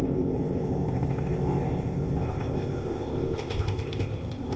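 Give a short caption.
An engine running steadily.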